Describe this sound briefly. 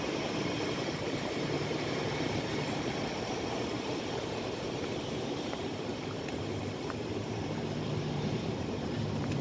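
Steady wind noise on the microphone over a low, steady hum from a cruise ship's ventilation fans.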